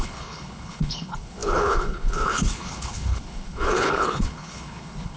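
Mouth-blown duck call sounding four short, breathy quacks spread a second or two apart, used to call passing ducks in. A few faint clicks between them.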